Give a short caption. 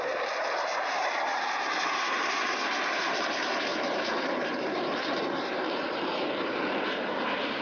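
Saab J35 Draken jet fighter's single turbojet engine roaring steadily during a display flypast, with faint tones that slide slowly in pitch as the jet moves.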